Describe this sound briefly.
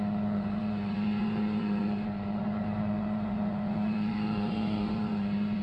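Johnson outboard motor running flat out at a steady pitch, driving a small inflatable dinghy along a river, with water rushing past the hull.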